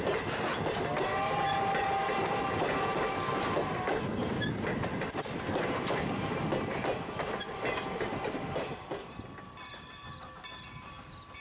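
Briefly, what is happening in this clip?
Passenger coaches rolling past close by, wheels clicking over the rail joints.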